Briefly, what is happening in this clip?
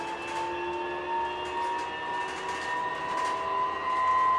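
BYD K9M electric bus's traction motor whining from inside the cabin, its pitch climbing steadily as the bus gathers speed.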